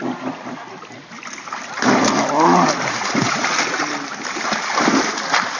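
Tiger cubs splashing as they wrestle in shallow water, with a louder stretch of splashing starting about two seconds in.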